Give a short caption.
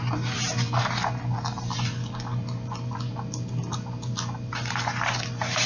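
Paper pages of a Bible being leafed through: a string of light rustles and crinkles.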